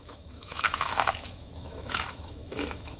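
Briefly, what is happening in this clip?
Crispy crust of spicy fried chicken crunching as a drumstick is broken open.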